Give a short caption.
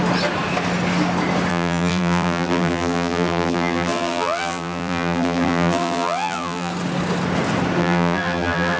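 Truck assembly-line noise: a steady hum with clattering and clicks.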